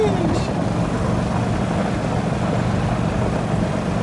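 A gas-engine Club Car golf cart's engine running steadily as the cart drives along.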